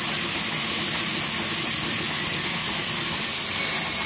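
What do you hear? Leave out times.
Large sawmill band saw running steadily while it rips lengthwise through a heavy timber slab: a loud, even hiss of blade in wood over the hum of the machine.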